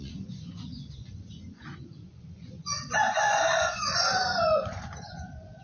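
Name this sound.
rooster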